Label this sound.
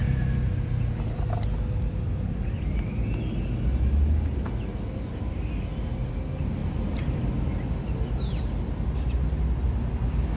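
outdoor ambience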